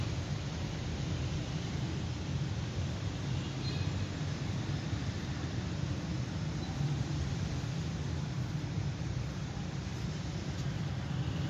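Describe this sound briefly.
Steady outdoor background noise.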